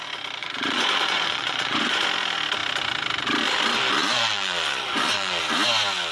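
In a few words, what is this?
dirt bike engine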